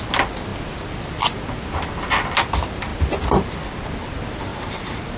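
Light clicks and rustles of hands handling the drone's plastic remote controller and packaging on the table, about half a dozen brief taps with one sharper knock about three seconds in.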